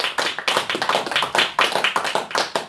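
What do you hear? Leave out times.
A small audience clapping in a small room, the individual hand claps distinct and irregular, following the final piano chord of a classical performance.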